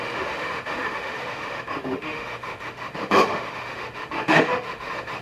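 P-SB7 spirit box sweeping radio frequencies in reverse through an external speaker: continuous rasping static broken by brief louder bursts, the strongest a little past halfway and another about a second later.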